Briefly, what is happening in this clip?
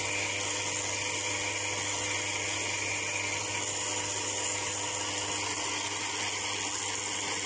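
WEGA Vela commercial espresso machine's pump motor running steadily while it pushes water through the coffee for a shot: an even electric hum with a high hiss. The owner reads the pump pressure as only about 5 bar, too little for proper espresso extraction.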